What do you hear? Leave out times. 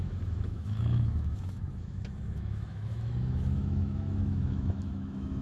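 Off-road 4x4's engine running under load in mud.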